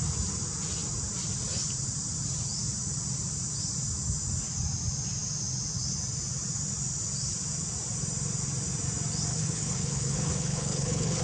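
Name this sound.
rooster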